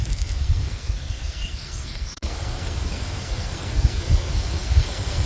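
Woodland ambience: a steady low rumble with a few faint bird chirps. The sound cuts out for an instant about two seconds in.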